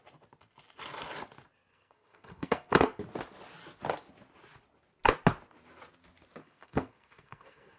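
Large cardboard shipping box being opened by hand: flaps pulled open and folded back with rustling and tearing of cardboard, broken by several sharp knocks, the loudest about two and a half seconds in and a quick pair about halfway through.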